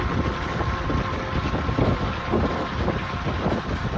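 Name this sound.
wind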